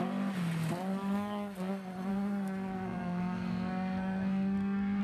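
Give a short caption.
Mk1 Ford Escort rally car's engine revving hard as it powers through a gravel corner.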